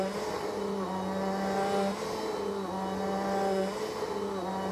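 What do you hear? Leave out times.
Bissell upright vacuum cleaner running on carpet.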